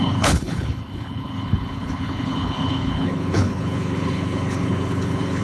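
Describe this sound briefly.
M109 Paladin self-propelled 155 mm howitzers firing.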